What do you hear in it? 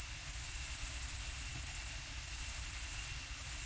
They Respond
Recorded about 10-20 Meters from sound source i guess. There are normal mid-range-crickets in there, too, but the hi-freq ones (Eneopterinae) were especially loud tonight, probably announcing an impending major sunflare.
Make sure to check out the -55cent downpitched version of this recording.
Chirp, Field-Recording, Grillen, Stereo, High-Frequency, 2021, Crickets, Grille, Atmosphere, Data-Sequence, Zirpen, Hi-Res, Sunflare, Alien, Signal, Germany